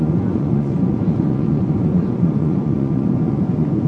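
Steady cabin noise of a Boeing 777-200ER heard from a window seat over the wing: a deep, even rush of airflow and engines, with a faint steady whine above it, during the low-altitude descent.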